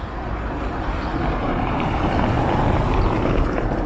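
A car's tyres rolling over cobblestones as it drives toward the camera, the noise swelling to its loudest about three seconds in and then easing.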